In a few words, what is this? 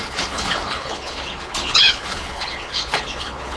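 zebra finch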